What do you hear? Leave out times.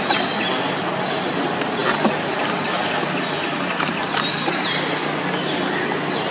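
Forest ambience: a steady, high-pitched insect drone over an even background hiss, with a few faint clicks and short bird chirps here and there.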